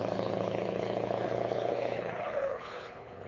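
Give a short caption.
Scania 144 530 truck's V8 diesel building up as it approaches.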